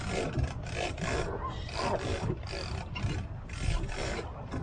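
Fishing line under heavy load from a hooked marlin, giving out in short rasping spurts, about ten in five seconds.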